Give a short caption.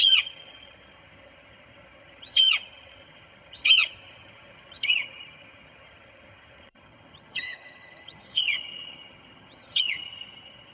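Bald eagle calling.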